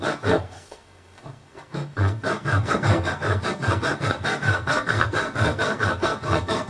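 Hand hacksaw cutting through the top of an aluminium bottle: rasping back-and-forth strokes, with a short break about a second in, then a steady run of about three strokes a second.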